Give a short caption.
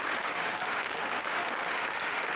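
Large audience applauding steadily, with a few brief calls from the crowd rising above the clapping.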